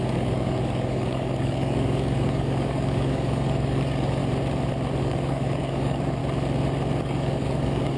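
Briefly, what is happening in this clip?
Hovercraft engine and fan running steadily at cruising speed, a loud, even engine note that holds without change.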